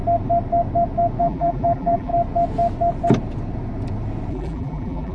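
Jeep Compass cabin warning chime beeping on one pitch about four times a second for some three seconds while the automatic gear selector sits in Neutral. The beeping stops at a single sharp clunk as the selector is shifted into Park.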